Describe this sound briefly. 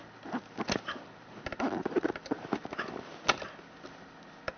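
Light scattered clicks and rubbing of a hose wrench and rubber fuel injector hoses as the hoses are worked off the diesel injectors.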